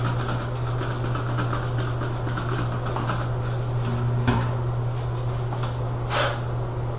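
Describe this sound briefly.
Cordless drill with a 3/4-inch hole saw working into wet porcelain tile, the spot kept wet from a spray bottle.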